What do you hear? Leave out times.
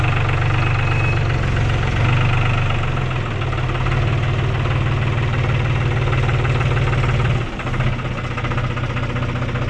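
Compact tractor's engine running steadily as it drives up carrying a load of boards on its front-loader forks.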